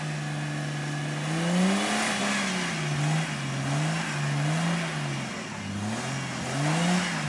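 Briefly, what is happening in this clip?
A 4x4's engine revving up and down over and over.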